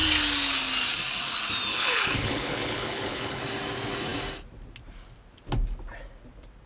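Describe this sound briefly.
Handheld power drill boring through a steel floor plate.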